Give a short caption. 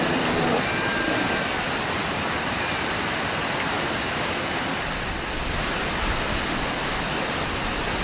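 Waterfall and river rapids rushing steadily on the Brooks River.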